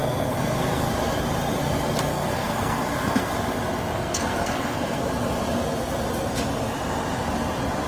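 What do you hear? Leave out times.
Steady roar of a gas wok burner running at full flame, with cooking noise from the wok. A few sharp metallic clinks, a ladle touching the wok, come through now and then.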